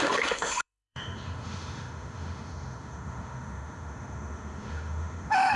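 Rooster crowing once, a loud call starting about five and a half seconds in, after a few seconds of faint outdoor background. At the very start, a brief splash of soapy water as a toy is scrubbed in a plastic tub, cut off abruptly.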